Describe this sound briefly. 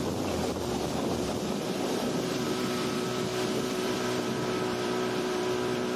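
Small speedboat's engine running steadily at an even pitch while under way, with wind noise on the microphone.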